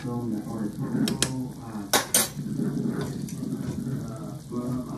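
A pot of chicken thigh soup at a rolling boil, with a metal utensil clinking against the pot several times; the loudest clinks come as a pair about two seconds in.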